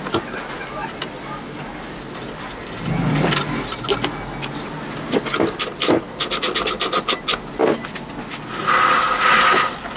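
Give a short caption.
A socket ratchet clicks in quick, even runs as a nut at a child's bicycle rear axle is tightened.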